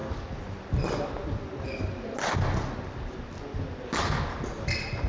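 Badminton rally: rackets striking the shuttlecock, four sharp hits about a second and a half apart, echoing in a sports hall.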